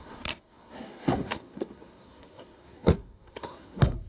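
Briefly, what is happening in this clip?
A series of separate knocks and clicks.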